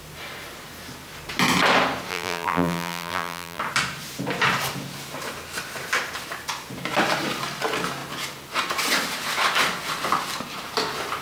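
Sheets of paper being handled at a desk: irregular crinkles and rustles start about one and a half seconds in and go on in uneven bursts. The loudest crackle comes right at that start.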